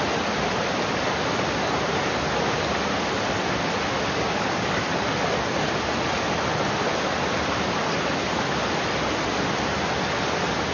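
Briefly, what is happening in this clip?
Steady, even rush of water pouring over a low dam spillway into churning white water below.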